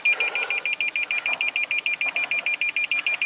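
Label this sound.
parking sensor buzzer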